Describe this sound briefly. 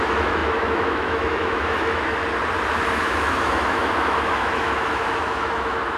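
Boeing 787's Rolls-Royce Trent 1000 turbofan engines spooling up to takeoff power.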